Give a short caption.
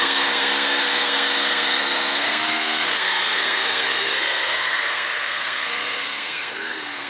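Small quadcopter drone's electric motors and propellers whining in flight, the pitch rising and falling constantly as the throttle is worked to keep the drone under control.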